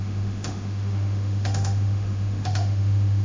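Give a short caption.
Panasonic inverter microwave oven running with a steady low hum.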